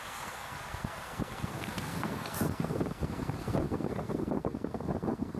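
Wind buffeting the camera microphone: a low, irregular rumble that grows stronger about halfway through.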